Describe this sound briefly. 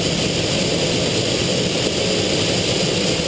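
Aero L-29 Delfín's Motorlet M-701 turbojet at takeoff power, heard from inside the cockpit with the airflow rushing past: a loud steady noise with a thin high whine over a low hum.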